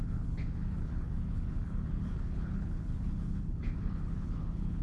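A steady low rumbling drone, with two faint brief sounds over it about half a second and just under four seconds in.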